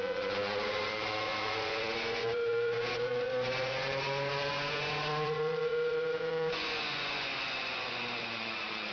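Simson moped's 60 cc two-stroke single with a five-port big-bore cylinder kit and SW3 exhaust, run at full throttle under load on a dynamometer. Its pitch climbs steadily for about seven seconds as the revs build, then the throttle is shut and the note falls away as the engine slows.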